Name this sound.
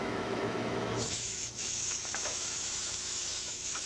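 aerosol spray can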